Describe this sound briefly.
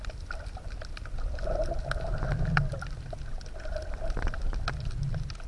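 Underwater water noise picked up by a submerged camera.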